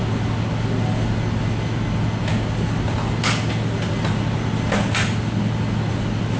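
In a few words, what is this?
defibrillator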